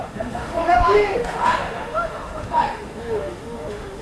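Footballers' voices shouting and calling to one another on the pitch, faint and distant, in a couple of short bursts about a second in and again near three seconds.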